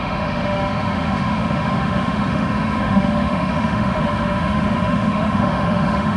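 An engine idling steadily, a constant droning hum with a busy street-market background. A single short click about three seconds in.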